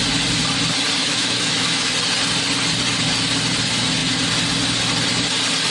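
A steady mechanical hum with an even hiss over it, like a fan running, with no break or change.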